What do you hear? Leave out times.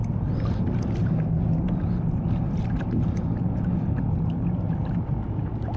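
Water lapping against a plastic fishing kayak's hull over a steady low rumble.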